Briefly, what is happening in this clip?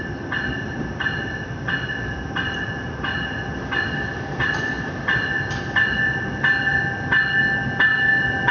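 VIA Rail Siemens Venture passenger train arriving slowly at a station platform, its bell ringing in a steady, even rhythm that grows louder as the train comes closer.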